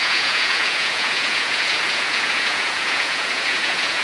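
A steady, even hiss of water with no separate drops, splashes or pitched sounds.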